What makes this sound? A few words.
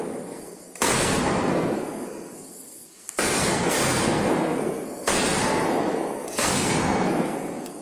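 firecrackers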